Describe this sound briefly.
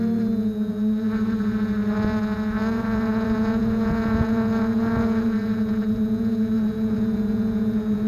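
Quadcopter's electric motors and propellers whining steadily, heard up close from a camera mounted on the craft.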